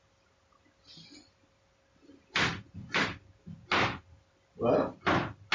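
Knife chopping on a cutting board: about seven sharp knocks, starting a couple of seconds in and coming closer together toward the end.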